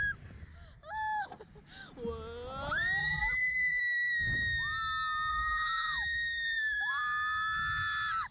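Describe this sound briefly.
Two girls screaming in fright on a launched reverse-bungee thrill ride.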